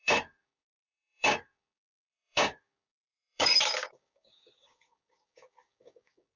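Mallet knocking on an aluminium Mustang T5 transmission case: three sharp knocks about a second apart, then a fourth, longer one with a short metallic clatter.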